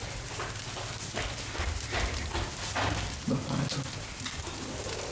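A person gagging and heaving, retching as if about to vomit, in short irregular bursts, with scattered clicks and rustles of people moving.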